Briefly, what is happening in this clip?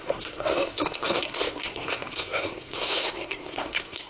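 A person eating braised crucian carp close to a clip-on microphone: wet chewing and mouth sounds, with irregular sharp clicks and smacks as meat is picked from the bones and eaten.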